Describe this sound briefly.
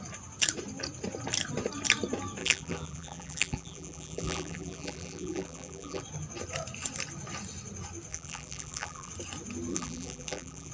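Close-miked eating sounds: lip smacks, wet mouth clicks and soft chewing of a syrup-soaked kala gulab jamun.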